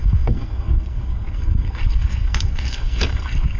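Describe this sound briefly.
Wind buffeting the microphone of a camera mounted on a moving canoe, a rough, uneven low rumble. Small splashes and knocks from the canoe paddle come now and then over it.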